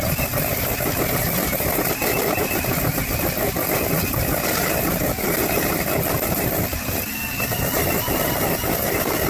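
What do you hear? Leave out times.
Electric kitchen mixer running at a steady speed, beating sugar cookie dough in a bowl with a whine and rattle.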